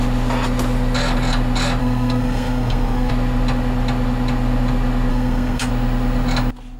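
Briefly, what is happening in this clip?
Compaq Portable's 5.25-inch floppy drive loading a game.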